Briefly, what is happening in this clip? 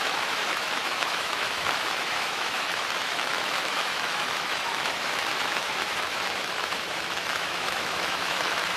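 Heavy rain falling steadily on standing floodwater, a dense even hiss of drops striking the water's surface, growing slightly softer over the span.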